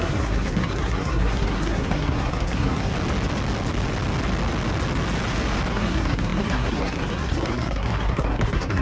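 SpaceX Super Heavy booster's 33 Raptor engines at liftoff on Starship's second flight test: a steady, deep rumble with dense crackling.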